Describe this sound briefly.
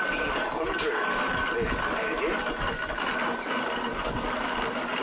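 General-purpose steam traction engine running past at slow speed, its steam engine and gearing working steadily with a hiss of steam.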